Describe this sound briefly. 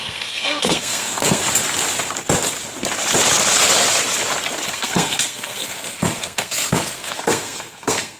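Machete chops and sharp snapping cracks as toko palm fronds are cut, with loud rustling and crackling of the large stiff fan leaves being handled.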